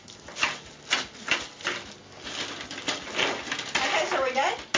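Plastic zip-top bags crinkling, with ice knocking inside, as they are handled and pressed shut: a string of irregular sharp crackles and clicks. A brief voice comes in about four seconds in.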